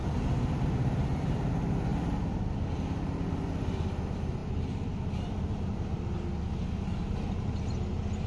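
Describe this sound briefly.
Heavy diesel truck engines running hard under load as trucks climb the hill, one of them smoking black from the strain.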